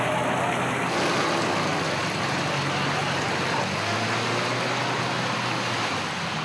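Off-road 4x4 vehicle engine running steadily under a dense rushing noise.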